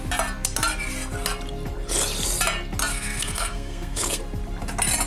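Metal spoon scraping and clinking against a small stainless steel bowl, many quick irregular scrapes as the last of the food is scooped out.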